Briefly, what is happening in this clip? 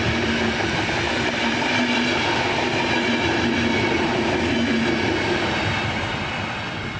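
An ÖBB class 1116 "Taurus" electric locomotive and its EuroCity passenger coaches pass close by, arriving at the station.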